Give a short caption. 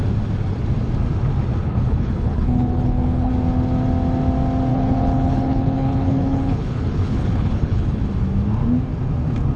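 BMW Z4 E85 3.0i's M54 inline-six running at speed, heard from inside the cabin over heavy road and tyre noise.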